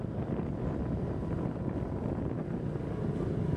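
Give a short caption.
Wind buffeting the microphone on a moving motorbike, a steady rush throughout.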